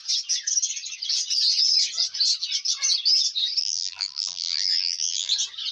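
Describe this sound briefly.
A flock of small caged birds chirping and twittering continuously, many high-pitched calls overlapping into a dense chatter.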